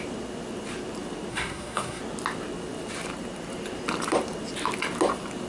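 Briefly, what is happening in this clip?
A metal spoon stirring flour and water into sourdough starter in a glass jar, clinking against the glass in about ten irregular knocks.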